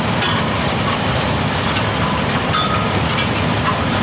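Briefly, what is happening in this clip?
Tractor and sugar beet harvester running in the field: a steady low rumble with occasional short, high squeaks.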